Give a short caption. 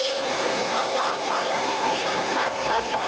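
Kärcher vacuum cleaner running with a steady whine, with irregular clicks and scrapes from the nozzle working over the car interior.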